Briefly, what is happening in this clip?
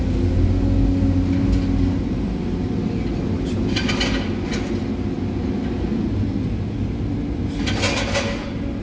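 Excavator's diesel engine and hydraulics working under load, heard from inside the cab, with knocks and scrapes from the bucket digging into rocky soil.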